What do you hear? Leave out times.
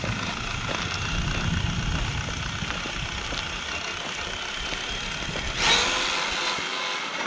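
An RC scale Ford Bronco with a brushless motor, on a low power setting, drives over dirt and gravel: a steady electric motor whine over the crunch of its tyres.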